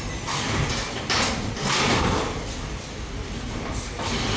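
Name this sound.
metal sheet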